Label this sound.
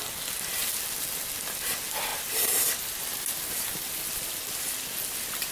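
sizzling food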